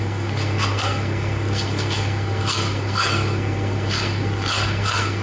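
Metal citrus zester scraping strips of peel off an orange: short, faint rasping strokes, one every half second to a second.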